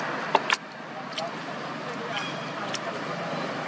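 Steady outdoor background noise with faint distant voices and traffic. Two sharp clicks come about half a second in, with a few fainter ones later.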